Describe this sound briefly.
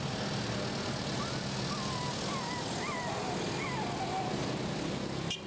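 Diesel engines of large farm tractors running steadily as a line of them drives past close by, a loud continuous engine drone with tyre noise.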